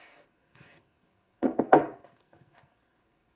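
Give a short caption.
Dusting by hand: a cloth rubbing over a wooden desk and an office chair, with things lifted and set down in short knocks and clatters.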